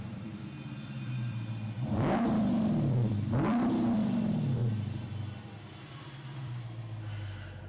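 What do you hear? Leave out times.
Dodge Charger Scat Pack's 6.4-litre HEMI V8 breathing through Carven TR-Series mufflers with the resonators deleted, revved in quick blips from idle.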